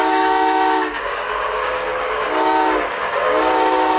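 Multi-chime train whistle sounding a chord of several tones, blown three times: long, short, long. A steady rushing noise of a running train fills the gaps between blasts.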